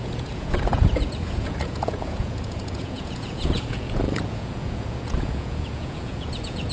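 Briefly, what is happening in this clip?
Small wild birds calling.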